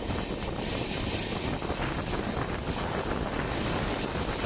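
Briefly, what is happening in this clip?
Passenger train running steadily as it climbs a steep ghat gradient, heard from an open coach doorway: a loud, continuous rumble of wheels on rails mixed with wind on the microphone.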